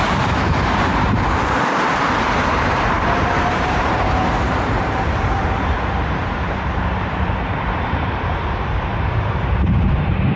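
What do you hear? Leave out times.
Wind rumbling on the microphone over the broad, steady roar of a British Airways Airbus A350 twin-jet on final approach.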